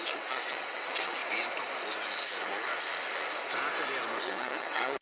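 Shortwave radio receiver playing a weak broadcast: a steady wash of static and hiss with a faint voice under it. It drops out abruptly near the end.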